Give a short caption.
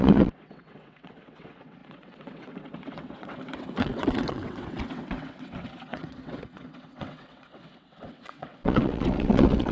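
Mountain bike rolling fast downhill over a rough, stony track: a dense, steady crunch and rattle of tyres and bike.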